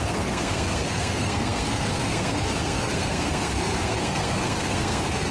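Cascades of the Kuang Si waterfall rushing steadily, an even, unbroken hiss of falling water.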